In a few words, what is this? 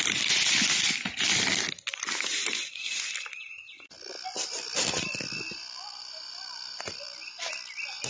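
potting soil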